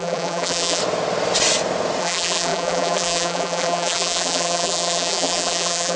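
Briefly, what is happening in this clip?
Polyurea spray gun hissing as coating is sprayed in repeated trigger bursts.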